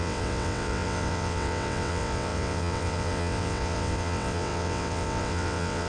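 Steady hum and hiss of the laboratory test rig, with two constant tones, one mid and one higher, over a low drone. It does not change when the ion thruster ignites.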